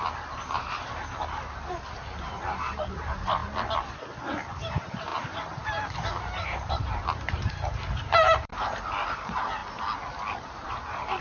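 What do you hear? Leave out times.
A flock of greater flamingos honking and gabbling, a dense goose-like chatter of many short calls.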